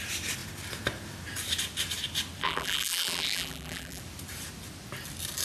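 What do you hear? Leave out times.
A sheet of paper torn by hand.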